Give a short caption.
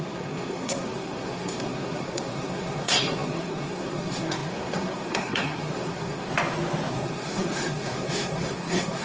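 Glassblowing tools knocking and clinking against glass and the metal pipe.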